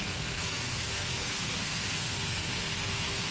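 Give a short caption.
CNC gantry plasma cutter's torch cutting through steel plate: a steady hiss of the arc and the spark stream blowing through the cut, with a faint steady hum beneath it.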